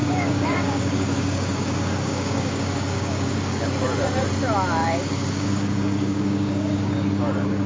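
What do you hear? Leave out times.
High-reach demolition excavator's diesel engine running steadily as its boom and grapple work, its engine note shifting a couple of times.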